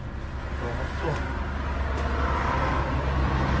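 Motor-vehicle noise: a steady low engine hum, with road noise from a vehicle growing louder through the second half.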